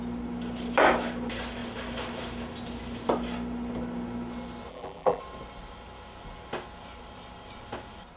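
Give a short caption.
Chef's knife chopping on a cutting board.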